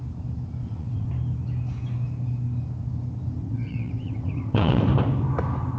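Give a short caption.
Birds chirping faintly over a steady low hum.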